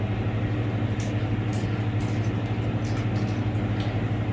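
A steady low electrical hum of room tone, with a few faint soft taps about one, two and four seconds in from a silicone spatula scraping cake batter out of a glass bowl.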